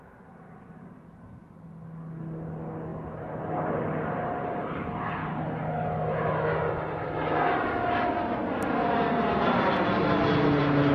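Grumman S-2T air tanker's twin turboprop engines (Garrett TPE331s) and propellers running, faint at first and growing steadily louder from about one and a half seconds in as the aircraft banks around and approaches.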